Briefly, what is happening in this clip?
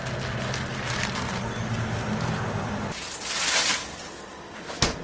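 Light rustling and a few small clicks as a cloth pouch of dried broth ingredients is handled and dropped into a pot, over a steady low kitchen hum.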